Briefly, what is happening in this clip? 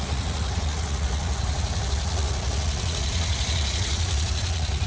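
Air-cooled Volkswagen engines idling and running at walking pace in a slow parade queue, a steady low rumble.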